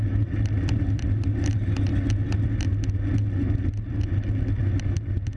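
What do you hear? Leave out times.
Steady wind rush and road rumble on a camera riding on a racing bicycle at speed, with many small ticks and rattles through it.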